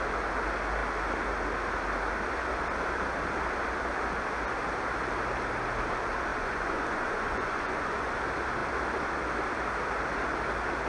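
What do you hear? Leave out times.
Shallow river water rushing steadily over rocks in a riffle.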